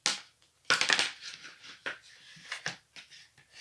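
Handling noise of microphone gear, a small mic on a tripod stand and its cable, being picked up and moved: a sharp click about a quarter second in, a cluster of rattling clatter around a second in, then lighter scattered ticks and rustles.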